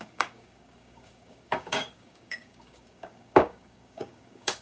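Metal spoon clinking and tapping against a glass jar of seasoning: a string of eight or so sharp, separate clinks, the loudest about three and a half seconds in.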